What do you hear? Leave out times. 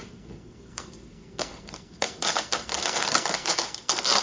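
Cardboard and clear plastic packaging being handled.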